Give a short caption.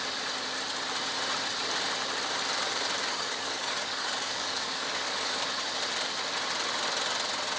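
Well-drilling rig's engine running steadily, with water gushing out of the top of a newly drilled well's casing and splashing down into mud.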